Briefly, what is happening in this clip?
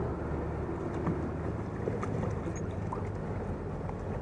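Steady low wind noise on the microphone, with a few faint splashes from a hooked smallmouth bass splashing at the water's surface.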